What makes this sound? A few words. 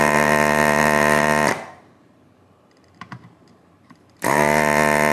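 desoldering gun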